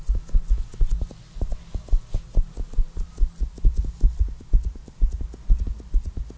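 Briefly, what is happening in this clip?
Fingers rubbing and tapping directly on a microphone: a dense run of rapid, close, muffled strokes with deep thuds.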